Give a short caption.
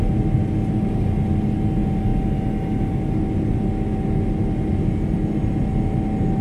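Cabin noise of an Emirates Boeing 777-300ER climbing after takeoff, heard from a window seat beside its GE90 engine: a steady roar of engine and airflow with a low hum.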